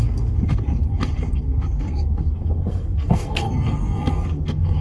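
A person chewing a mouthful of burger: faint soft mouth clicks, with one sharper click a little past halfway, over a steady low hum.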